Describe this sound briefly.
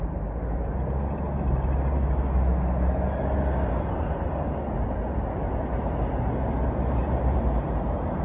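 Steady low engine rumble of road traffic, a continuous hum that swells and eases slowly as vehicles pass.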